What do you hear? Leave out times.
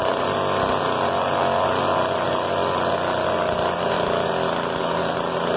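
Homelite XL small two-stroke chainsaw running at idle, blipped up to high revs and let back down to idle several times.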